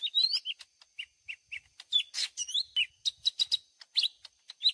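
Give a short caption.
Lesser green leafbirds (cucak ijo mini) calling back and forth in rapid, sharp, sliding chirps, like two birds fighting. It is a lure recording made to draw wild leafbirds to a trap. A faint steady high tone runs underneath.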